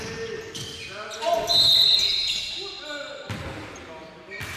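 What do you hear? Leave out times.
A basketball being dribbled and bounced on a hardwood gym floor during a game, with players' voices calling out, all echoing in a large gym.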